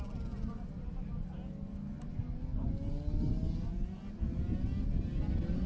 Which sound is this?
Soundscapes > Other
Supermoto Polish Championship - May 2025 - vol.12 - Racing Circuit "Slomczyn"
Recorded on TASCAM - DR-05X; Field recording on the Slomczyn racetrack near Warsaw, PL; Supermoto Championship.
smolczyn, warszawa, race, supermoto, racetrack, motorcycle, moto, motocross, engine, motor